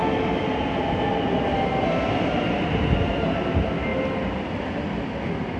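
Ainokaze Toyama Railway 521 series electric train pulling along a station platform past the listener, a steady rumble of wheels and running gear with a falling whine as it slows.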